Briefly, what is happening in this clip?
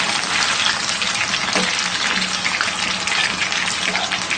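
Pakoras deep-frying in hot oil: steady sizzling and crackling, with a few short knocks of a metal skimmer against the pan as they are lifted out.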